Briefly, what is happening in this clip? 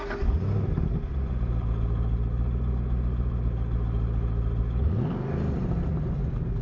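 Chevrolet Corvette C5 Z06's 5.7-litre LS6 V8 running through its factory titanium exhaust, idling steadily.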